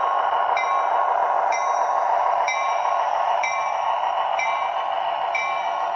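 HO-scale model F59PHi locomotive DCC sound decoders playing a running EMD 710 12-cylinder turbo diesel through small onboard speakers, with a locomotive bell ringing steadily about once a second.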